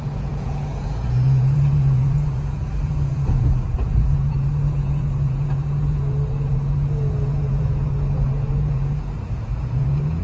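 Car engine and exhaust droning steadily in the cabin while driving in traffic. The drone swells briefly about one and a half seconds in, there are a couple of low thumps around four seconds, and near the end the revs rise.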